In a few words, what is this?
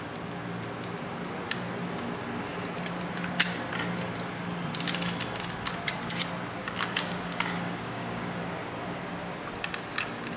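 saw chain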